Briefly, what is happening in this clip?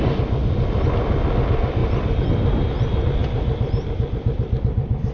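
Motorcycle engine running under way.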